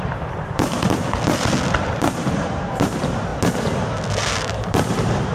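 Aerial fireworks bursting: a quick cluster of sharp bangs in the first two seconds, then single bangs spaced about half a second to a second apart, with a brief crackle about four and a half seconds in.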